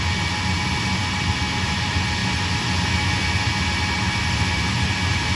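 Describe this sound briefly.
Ilyushin Il-76TD's Soloviev D-30KP-2 turbofan engines running on the ground during start-up.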